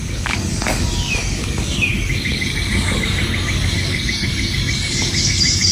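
Bird calling in wooded swamp: several short downward-sliding whistles, then a rapid, even trill from about two seconds in. A steady low rumble runs underneath.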